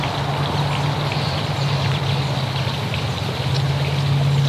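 Steady background hiss with a low, steady hum running under it.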